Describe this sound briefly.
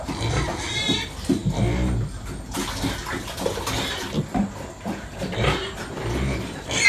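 Pigs grunting and squealing.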